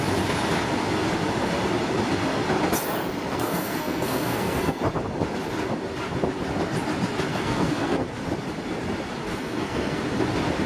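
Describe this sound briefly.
Freight train of BTPN bogie tank wagons rolling past close by: a steady rumble of steel wheels on the rails with clicks as the wheels run over the rail joints.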